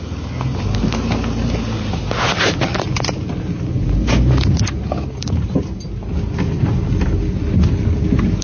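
Footsteps on a gravel and dirt road, uneven scrapes and crunches, over a steady low rumble of wind and handling noise on a phone microphone.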